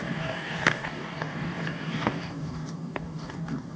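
A steady low buzzing hum, with a few sharp clicks scattered through it.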